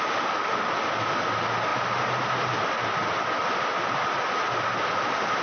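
Steady hiss with a faint, constant high whine running through it; no distinct knocks or chalk taps stand out.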